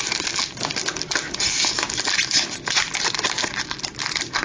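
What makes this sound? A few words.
foil wrapper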